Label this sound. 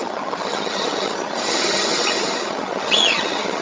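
waterbird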